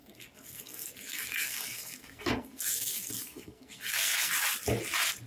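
Bubble wrap crinkling and rustling as it is pulled off a recurve bow riser, loudest near the end, with two dull knocks about two and a half and five seconds in.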